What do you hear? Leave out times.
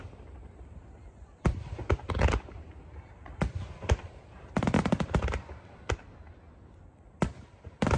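Aerial fireworks shells bursting: sharp single bangs.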